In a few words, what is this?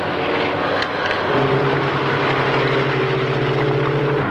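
dump truck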